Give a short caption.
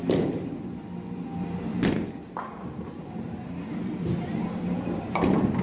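Bowling alley din: a steady rumble of balls rolling on the lanes, broken by several sharp knocks and clatters of balls and pins.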